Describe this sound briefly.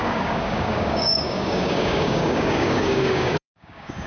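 Street traffic noise fading in and running steadily.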